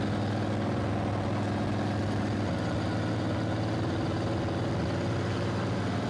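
Harley-Davidson flathead V-twin motorcycle engine running steadily on the road. Its pitch steps up slightly about two and a half seconds in.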